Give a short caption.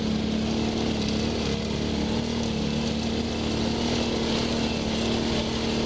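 Single-cylinder four-stroke ATV engine running steadily under way on a rough dirt trail, its note holding fairly even, with rushing wind and trail noise over it.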